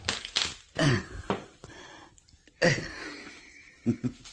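A person clearing their throat twice, short falling-pitch sounds about a second in and again near three seconds.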